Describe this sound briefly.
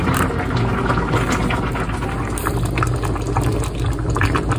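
Thick black bean sauce simmering in a pot, bubbling steadily with many small pops.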